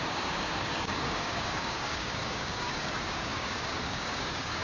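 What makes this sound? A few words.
traffic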